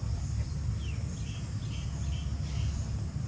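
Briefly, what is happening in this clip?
Outdoor ambience: insects trilling steadily in a high band with regular pulses, over a continuous low rumble.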